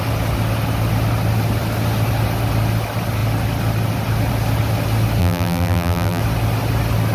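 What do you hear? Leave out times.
Sand dredger's engine-driven pump running with a steady low drone, over the hiss of water jets spraying into wet sand.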